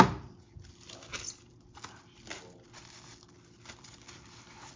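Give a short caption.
Plastic cling wrap crinkling and rustling as it is handled and bunched up by hand.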